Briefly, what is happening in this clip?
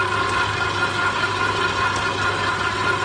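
Electric stand mixer motor running steadily with an even hum while mixing cookie dough as flour is added.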